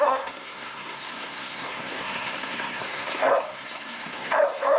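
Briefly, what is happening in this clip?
A small dog barking in four short bouts, the first a quick run of yaps and the rest single or double barks.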